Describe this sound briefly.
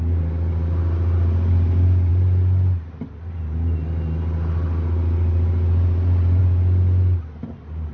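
Western Star heavy truck's diesel engine pulling hard, with about ten quick gear changes, each a short dip in the engine sound. The pulls between changes grow longer as the truck works up through the gears, and a faint high whistle climbs with the revs in each one.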